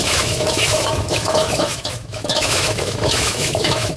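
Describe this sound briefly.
Hands tossing cubed Korean radish with salt in a stainless steel bowl: the wet pieces clatter and slide against each other and the metal, salting the radish for kkakdugi.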